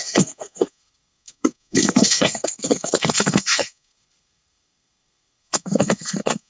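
Handling noise from a smartphone being moved about: bursts of rubbing, tapping and knocking on the phone's microphone, the busiest stretch in the middle and another short burst near the end, with dead silence between.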